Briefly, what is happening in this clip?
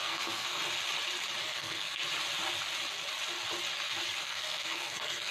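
Sliced onion, tomato, ginger and lemongrass sautéing in hot oil in a nonstick wok: a steady sizzle.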